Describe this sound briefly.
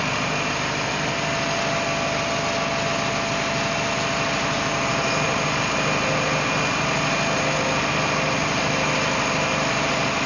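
Iveco 7.5-tonne tipper's diesel engine idling steadily while the hydraulic tipping body is raised and lowered.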